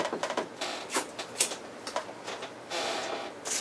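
Forks clicking and scraping against plates as pudding is cut and eaten, in irregular short strokes, with a longer scrape near the end.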